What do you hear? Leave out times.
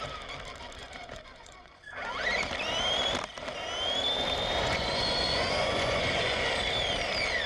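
Electric motor and drivetrain of a Traxxas LaTrax Prerunner RC truck whining as it drives, over a rumble of tyres on asphalt and dirt.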